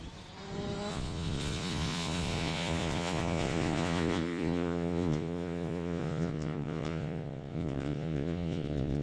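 Hyundai i20 N Rally2 rally car passing at full throttle on a dirt stage, its turbocharged four-cylinder engine revving with the pitch stepping up and down through gear changes, over a hiss of tyres on loose dirt. It gets loud about a second in, is loudest around the middle, and fades as the car pulls away.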